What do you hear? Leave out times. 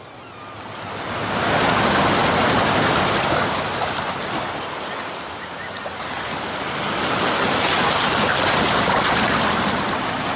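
Waves washing onto a shore.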